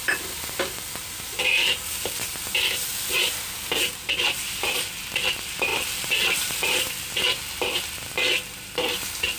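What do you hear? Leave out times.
Minced garlic sizzling in hot oil in a wok, with a steady hiss.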